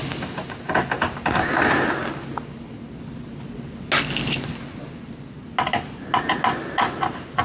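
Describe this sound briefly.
Hands unfastening and handling the power-supply board inside an opened DVD player's metal chassis: scattered clicks, clatters and scrapes of plastic and metal, coming in several short bursts.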